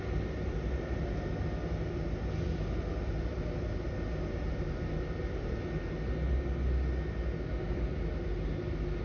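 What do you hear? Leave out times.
Heavy machinery running steadily, a constant low rumble with a steady hum and a few brief faint high clicks or squeaks.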